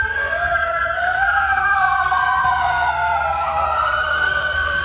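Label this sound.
siren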